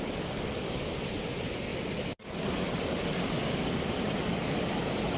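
Steady rushing of a waterfall close by, an even roar of falling water, broken by a brief dropout to silence about two seconds in.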